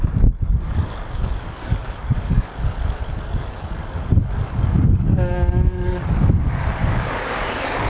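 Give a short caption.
Wind buffeting the microphone of a camera on a moving road bike.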